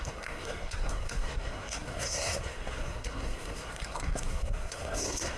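Close-miked eating sounds: chewing with many sharp, wet mouth clicks and smacks.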